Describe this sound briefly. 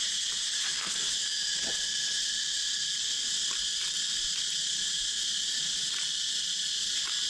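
Steady buzzing chorus of forest insects.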